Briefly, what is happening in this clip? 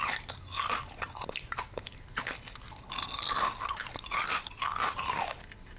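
Crystal candy being bitten and chewed close to the microphone: crisp, irregular crunching and crackling of the candy's hard sugary shell, with wetter chewing sounds between the bites.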